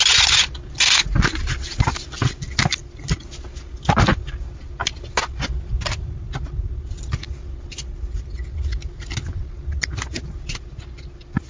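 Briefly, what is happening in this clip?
Scattered clicks, taps and scrapes of small plastic and metal RC car parts and hand tools being handled on a workbench.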